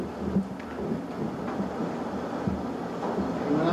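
Audience applauding: steady clapping of many hands.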